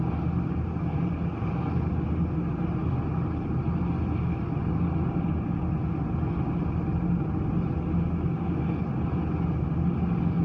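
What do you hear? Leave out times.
Helicopter hovering close by, a steady drone of rotor and turbine.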